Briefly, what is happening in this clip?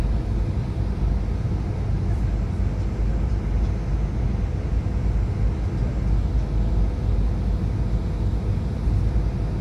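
Steady low rumble inside a jet airliner's cabin on final approach, engine and airflow noise heard from a window seat, with a faint steady hum over it.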